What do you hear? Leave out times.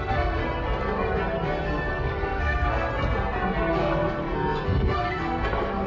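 Church bells being rung full circle in change ringing: a continuous, even stream of bell strikes from a heavy ring with a 30 cwt tenor in D, heard from the ringing chamber below the bells.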